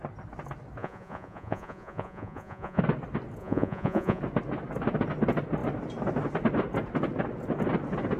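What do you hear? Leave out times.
Fireworks display: shells bursting in quick succession, so close together that they blur into one continuous sound of booms and crackles.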